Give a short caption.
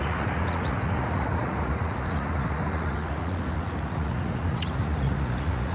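Outdoor ambience on a handheld phone while walking: a steady low rumble with footsteps and a few faint high ticks.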